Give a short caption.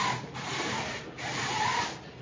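Small electric gear motors of a homemade PVC-pipe model excavator whirring in many short stop-start bursts, a whine that rises and falls in pitch, as the model drives on its tracks, turns and moves its arm under remote control.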